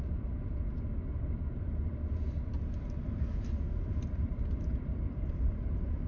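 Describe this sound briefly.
Vehicle engine running at idle or low speed, a steady low rumble.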